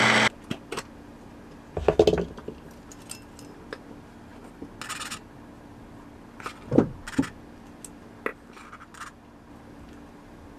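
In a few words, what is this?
blender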